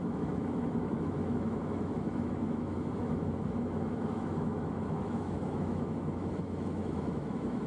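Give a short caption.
2001 Mazda MX-5's 1.8-litre four-cylinder engine with a Jetex Fortex sport exhaust, heard from inside the car while driving, with a steady drone.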